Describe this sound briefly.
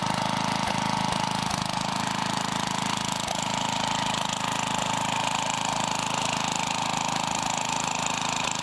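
JCPenney garden tractor's small gasoline engine running steadily, still cold after a cold start.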